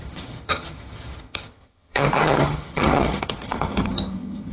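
Chopsticks stirring sticky sugar-coated walnut kernels in a glass bowl, with light clicks. About two seconds in, the walnuts are tipped out onto a paper-lined metal baking tray with a loud thunk, followed by a clatter of kernels dropping onto the tray.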